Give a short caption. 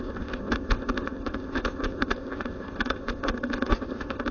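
Bicycle rolling along an asphalt trail, heard through a camera mounted on the bike: a loud, steady rolling noise with a constant patter of small rattling clicks.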